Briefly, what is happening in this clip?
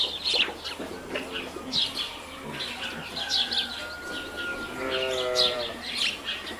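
Small birds chirping steadily, with farmyard animal calls, such as a rooster crowing, breaking in several times.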